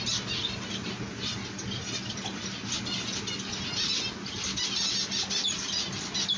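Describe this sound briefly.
A roomful of caged zebra finches calling: many short, high chirps overlapping without a break, with wings fluttering in the cages.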